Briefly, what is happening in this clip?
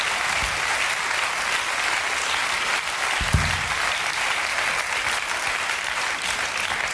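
Studio audience applauding steadily as a talk-show guest comes on.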